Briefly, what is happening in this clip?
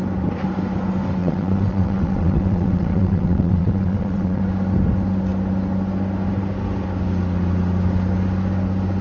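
Crawler bulldozer diesel engines running steadily under load while pushing dirt, the engine note shifting up and down a few times.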